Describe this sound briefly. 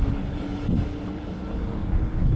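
Wind gusting on the microphone over the steady hum of a distant outboard-powered boat.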